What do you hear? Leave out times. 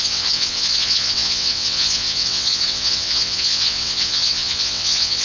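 Steady rain: a dense, even pattering crackle of many small drops.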